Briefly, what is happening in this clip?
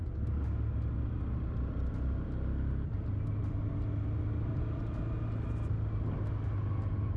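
Motorcycle engine running while riding, with a loud low rumble.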